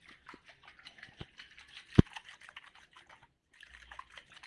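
Small clicks and light taps from a stainless steel vacuum flask being handled, with a sharper click about two seconds in.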